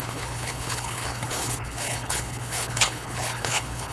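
Scissors cutting along the edge of a paper divider sealed in self-adhesive laminating sheet: quiet, repeated snipping and rasping of the blades through the plastic-coated paper.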